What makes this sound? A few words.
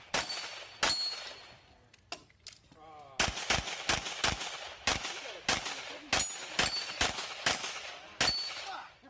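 pistol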